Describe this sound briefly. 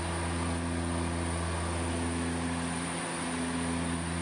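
Cabin sound of a de Havilland Canada DHC-6 Twin Otter in flight: its twin PT6A turboprop engines and propellers give a steady, loud drone. Over it sit a slow, even wavering beat between the two propellers and a thin, steady high turbine whine.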